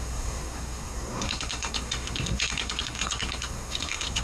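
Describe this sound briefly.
Computer keyboard typing.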